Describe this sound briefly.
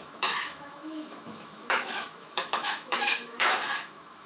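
Kitchen knife cutting a tomato on a wooden chopping board: a string of irregular knocks and clicks as the blade meets the board.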